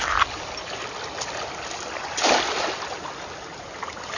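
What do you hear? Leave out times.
Fast-flowing mountain stream below a waterfall, rushing steadily.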